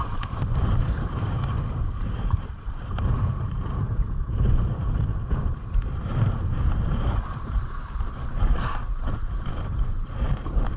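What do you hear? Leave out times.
Wind rumbling on the microphone, with water splashing around an inflatable stand-up paddle board as it is paddled across a river current.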